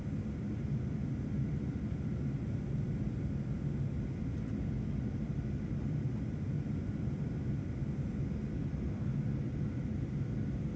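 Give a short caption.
Airliner cabin noise during the landing approach: the steady rush of jet engines and airflow heard from inside the cabin, strongest in the low range, with a faint steady whine above it.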